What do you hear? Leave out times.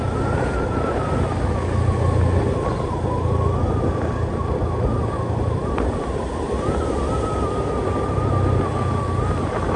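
A vehicle driving along a paved road: a steady engine hum with a faint whine that drifts up and down with speed, over a low rumble.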